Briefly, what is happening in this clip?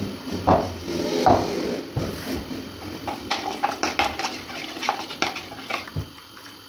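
Kitchen work: dishes and utensils clattering and knocking irregularly, with several sharp knocks, amid some sink-water sounds.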